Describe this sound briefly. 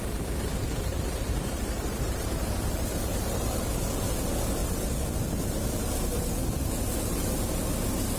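Cumin thresher running steadily while threshing cumin seed: a loud, even mechanical drone and rush with a faint steady hum, unchanging throughout.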